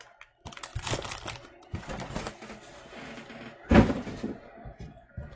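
Foil trading-card packs rustling and knocking against a cardboard hobby box as they are pulled out and handled, in a few short bursts with the sharpest about three and a half seconds in.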